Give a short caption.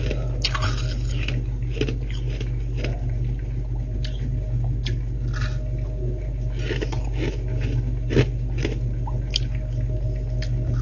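Freezer frost being chewed.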